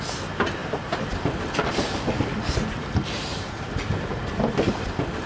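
Pigs crowded inside a metal livestock transport trailer: an irregular clatter of knocks and rattles as they shift and jostle against the sides. A few short hissing rushes come through close by.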